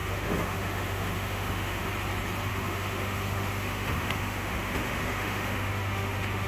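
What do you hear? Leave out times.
Ride-on miniature park train running along its track: a steady low engine hum with a noisy running rumble over it.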